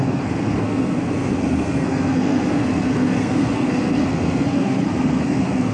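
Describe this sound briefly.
Metro train of the 81-760/761 "Oka" type running at a steady speed, heard from inside the passenger car: a loud, even rumble with a few faint clicks.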